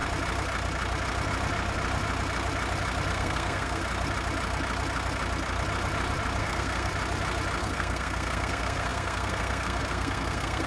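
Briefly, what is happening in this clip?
Cummins V504 naturally aspirated V8 diesel of a 1982 Ford Cargo 1517 tractor unit idling steadily through a nearly straight-piped twin exhaust.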